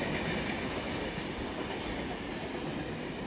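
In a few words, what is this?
diesel train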